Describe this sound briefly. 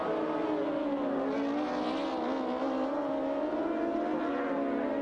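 Engines of several racing grasstrack sidecar outfits running hard together, their notes rising and falling as the riders work the throttles through the bends.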